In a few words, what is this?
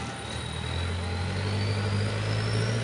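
boat engine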